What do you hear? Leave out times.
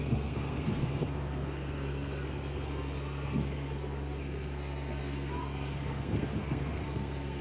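A truck engine idles steadily.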